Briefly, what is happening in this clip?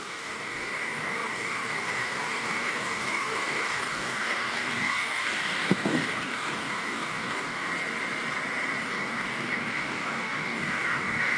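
Model railway train running round the layout.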